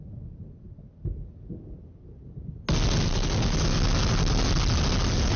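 Space-sound audio presented as the sound of Jupiter's moon Harpalyke: a low rumble with a single thump, then about two and a half seconds in it cuts abruptly to loud, even hiss like static over a deep rumble.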